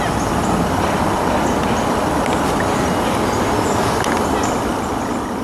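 Outdoor winter ambience: a steady low hiss with faint, scattered high chirps of small birds around a feeder, and two short sharp high sounds about two and a half and four seconds in. The sound fades toward the end.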